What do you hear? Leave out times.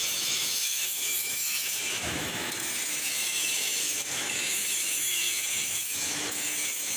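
Electric arc welding on the seams of a steel tank.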